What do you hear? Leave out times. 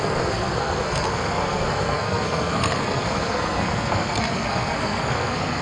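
Steady rushing of a stream and small waterfall cascading over rocks.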